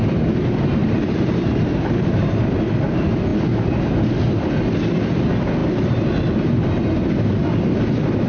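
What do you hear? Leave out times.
Double-stack intermodal container train rolling steadily past: a continuous rumble of freight car wheels on the rails, with scattered clacks.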